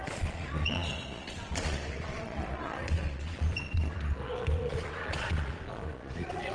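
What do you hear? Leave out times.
Badminton rally on a hardwood gym floor: rackets hitting the shuttlecock, sneakers squeaking briefly and feet thudding on the court, echoing in a large hall.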